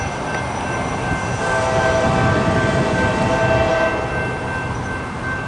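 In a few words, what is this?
train horn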